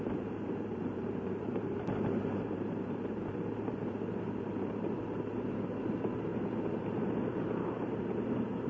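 Honda motorcycle riding at steady cruising speed: engine running under a steady rush of wind and road noise, without change.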